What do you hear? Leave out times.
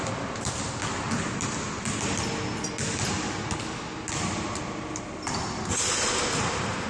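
Basketballs bouncing on a hard indoor court, sharp irregular thuds echoing around a large hall.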